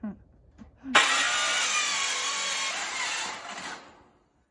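Handheld circular saw cutting through a steel roofing panel. It starts suddenly about a second in, cuts loudly for about three seconds, then winds down and stops.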